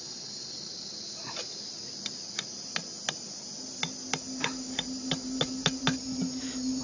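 Sharp, irregular taps of a hatchet's back driving a thin metal pin into the ground, coming more often in the second half, over a steady high chirring of insects. A low steady hum joins about halfway through.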